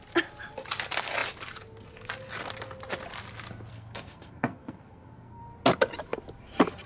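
Gift wrapping paper crinkling and tearing as a present is unwrapped, in scattered short rustles and rips.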